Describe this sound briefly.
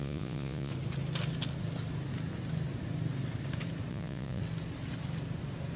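A steady low drone.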